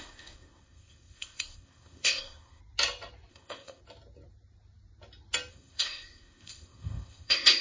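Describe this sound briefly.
Light metallic clicks from an aluminium laptop stand being tightened with a hex key.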